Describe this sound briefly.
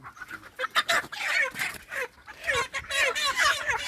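A flock of broiler chickens squawking and clucking in distress as they are caught and bagged for weighing. Scattered knocks from the handling come through.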